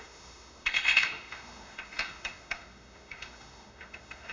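Steel bolts and nuts clinking against a butterfly valve's lug body and the pipe flange as they are fitted and threaded in finger tight, with a loud flurry of metal clinks about a second in and lighter clicks after. A short swish at the very start.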